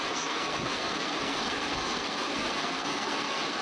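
Steady background hiss of the call line and room, with no speech.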